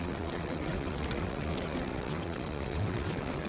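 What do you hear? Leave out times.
Model railway goods train of loaded coal wagons running past: a steady low rumble of the wheels rolling on the track, with faint scattered clicks.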